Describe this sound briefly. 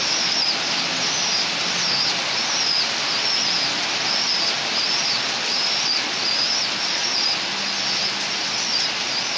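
Steady rain falling, a continuous even hiss, with a bird chirping over and over in quick, high notes.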